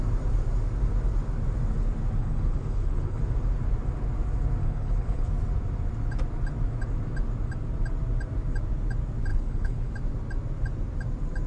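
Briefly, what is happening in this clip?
Steady low rumble of a car driving, road and engine noise.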